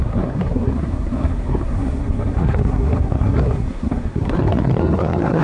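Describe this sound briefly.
Wind buffeting the microphone of a rider on a moving motorbike.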